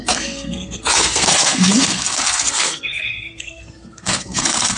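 Aluminium foil crinkling and rustling under hands, in two bursts: one from about a second in and one near the end.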